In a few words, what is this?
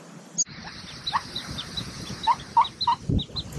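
mallard hen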